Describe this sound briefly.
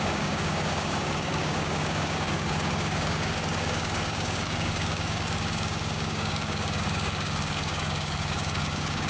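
Fairey Swordfish's Bristol Pegasus nine-cylinder radial engine running at low power while the biplane taxis on grass, a steady propeller-driven drone.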